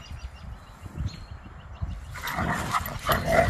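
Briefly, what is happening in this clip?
Two dogs play-fighting and chasing each other.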